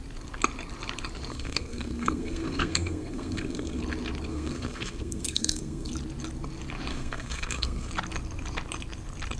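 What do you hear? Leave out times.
Close-miked chewing of a mouthful of pernil (roast pork) and rice, with many small wet mouth clicks.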